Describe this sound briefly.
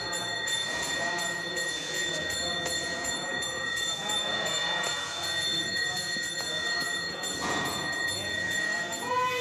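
Temple bells ringing continuously, with voices chanting underneath.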